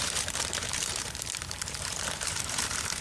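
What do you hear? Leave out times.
Large plastic bag crinkling and rustling as it is held open and tipped, with water and small fish spilling from it into a reservoir.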